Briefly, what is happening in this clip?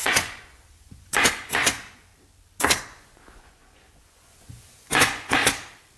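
Pneumatic staple gun firing again and again, sharp shots in quick runs of two to five, driving staples through canvas into a wooden frame.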